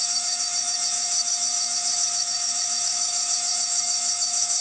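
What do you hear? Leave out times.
CNC milling machine's spindle driving a small sharp cutter that engraves the glass of a beer bottle: a steady high-pitched whine and hiss with a fixed lower tone underneath.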